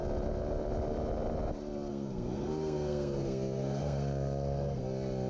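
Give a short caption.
Stomp pit bike's small single-cylinder engine running hard under a rider on track.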